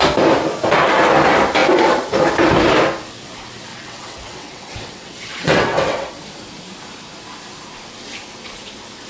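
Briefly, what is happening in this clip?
Kitchen dishes and utensils clinking and clattering in a few separate bursts.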